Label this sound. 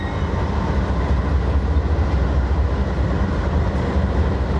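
freight train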